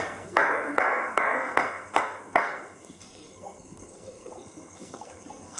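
One person clapping slowly, seven even claps about two and a half a second, stopping about two and a half seconds in.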